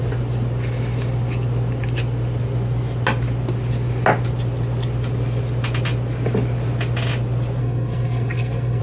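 Steady low hum in a quiet room, with a couple of light knocks, about three and four seconds in, from craft items and the pot being handled on a table.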